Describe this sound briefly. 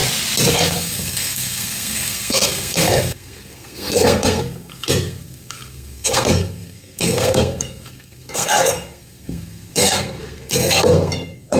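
Vegetables sizzling in oil in a wok while a spatula stirs and scrapes them. The sizzle slowly fades.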